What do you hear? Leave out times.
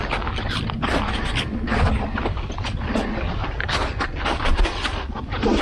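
Crampons crunching and scraping in snow, step after step, an uneven run of crisp crunches.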